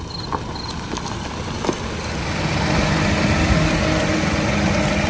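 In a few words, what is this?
car engine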